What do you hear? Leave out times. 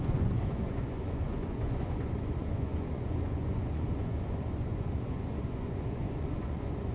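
Volvo B9TL double-decker bus cruising at a steady speed, heard from inside the cabin: its six-cylinder diesel engine drones under steady tyre and road noise.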